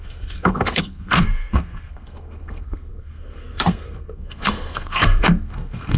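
Handling noise from a shotgun, picked up by a camera mounted on the gun: a series of sharp clicks and knocks, the loudest about a second in, over a steady low rumble.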